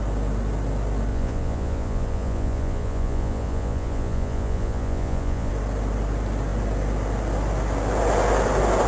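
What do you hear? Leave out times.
Steady low hum and hiss.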